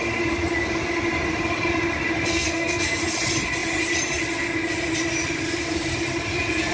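Container freight train wagons rolling past at close range: a steady rumble and rattle of wheels on rail, with a steady whine held over it.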